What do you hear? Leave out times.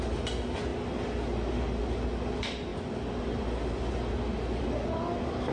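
Steady mechanical hum with a low rumble, the kitchen's running equipment, with a few light clinks of a whisk against a stainless saucepan as a thick sauce is stirred.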